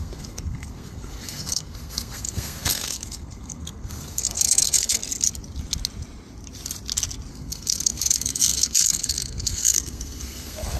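Rustling, scraping and clicking handling noises of a small caught fish being held up on the line and gripped with plastic fish-grip pliers, busiest in two spells about four and a half and eight and a half seconds in, over a steady low rumble.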